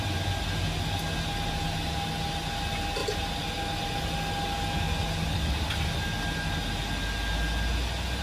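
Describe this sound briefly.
Cooling fans of an HP ProLiant DL380p G8 rack server running steadily, a rushing noise with a steady whine in it. Three short sharp clicks cut through.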